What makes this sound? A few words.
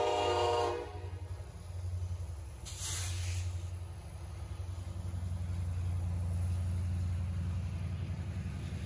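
freight train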